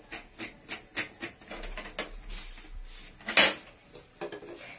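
Small clicks and knocks of a screwdriver and hands on the plastic casing of an HP Ink Tank Wireless 419 printer as its screws are taken out. There is a short rasp in the middle and one louder click about three and a half seconds in.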